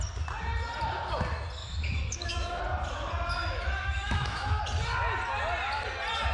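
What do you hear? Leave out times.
Volleyball rally sounds in a large, echoing sports hall: the ball is struck and thuds on hands and floor, and players call out and talk to each other.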